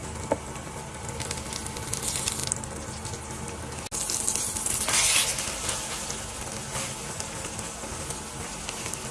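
Egg and cha-om omelette sizzling in oil in a nonstick frying pan, worked with a wooden spatula. The sizzle swells louder twice, about two seconds in and again around four and a half seconds in.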